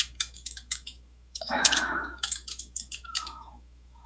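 Computer keyboard keys clicking irregularly as a couple of words are typed, quiet throughout, with a brief louder noise about halfway through.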